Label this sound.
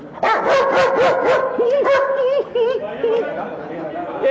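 barking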